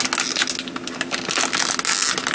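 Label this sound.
plastic wrapper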